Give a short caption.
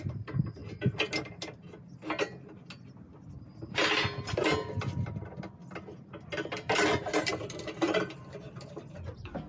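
Irregular clicking, rattling and knocking as Torx bolts are worked out of an air compressor's top cover with a hand tool, with the loose metal parts clattering in short clusters.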